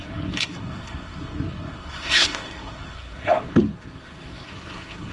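Fishing reel and rod handling during a retrieve and hookset: a few short scrapes and ticks, with the loudest, a low thump, about three and a half seconds in as a fish takes the lure and the rod loads up.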